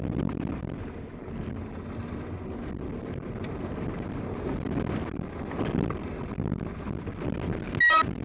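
Toyota Land Cruiser driving a dirt road, heard from inside the cabin: a steady rumble of engine and tyres with wind noise, sped up to double speed. About seven and a half seconds in, a brief, loud, high-pitched chirp cuts through.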